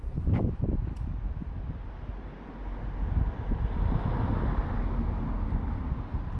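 City street traffic: a vehicle passes, its tyre and engine noise swelling from about three seconds in and fading near the end, over gusts of wind on the microphone.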